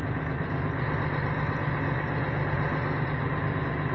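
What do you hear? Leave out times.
Heavy truck's diesel engine running steadily at low revs, heard from inside the cab as the truck moves slowly.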